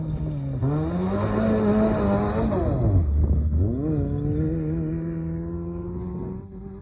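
Maruti Gypsy engine revving up hard as it accelerates on a dirt track. About three seconds in, its pitch dips sharply and climbs again, then it runs steadily and fades as it drives off.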